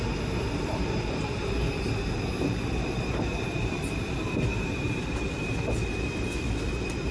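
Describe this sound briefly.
Taipei Metro C341 train heard from inside the car, its traction motors whining as it brakes into a station.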